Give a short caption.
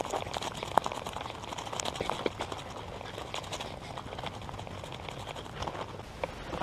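Footsteps through dry grass and scrub, with many irregular small crackles and snaps of stems and brush against the walker.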